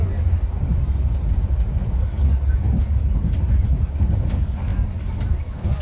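Steady low rumble of a moving passenger train, heard from inside the carriage.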